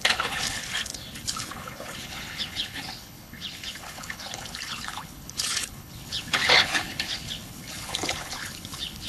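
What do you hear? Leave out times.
Water trickling and splashing off a long-handled skimmer as boiled rice is scooped out of a pot of boiling water, in repeated pours with louder splashes now and then.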